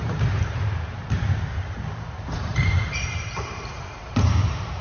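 A basketball bouncing on a hardwood gym floor: a few irregular thuds that echo around the hall, the loudest about four seconds in. A short high squeak comes about three seconds in.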